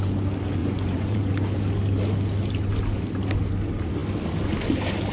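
Steady low hum under a rumbling wash of wind and water noise, with a couple of faint clicks.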